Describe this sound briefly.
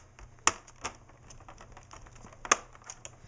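Plastic clicks, snaps and taps as a laptop's bottom RAM-compartment cover is set back in place and pressed down, with the laptop being handled. The clicks come irregularly, about half a dozen sharp ones among many faint ticks.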